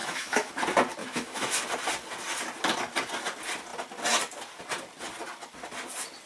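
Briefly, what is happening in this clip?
Cardboard packaging box being handled and turned over: a run of cardboard scraping and rubbing against hands and the tabletop.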